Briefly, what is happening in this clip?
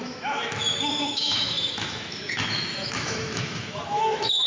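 Live basketball game sound in a large gymnasium: a basketball bouncing on the wooden court, with players' voices and calls throughout.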